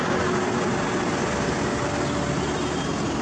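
Street traffic noise: a passing vehicle easing away over the first second or two, then a steady hum of traffic.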